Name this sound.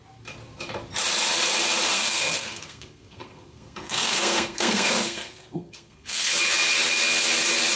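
power ratchet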